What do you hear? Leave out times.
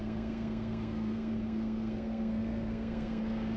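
Speedboat engine running at a steady cruising speed, a constant drone, with wind buffeting the microphone and water rushing past the hull.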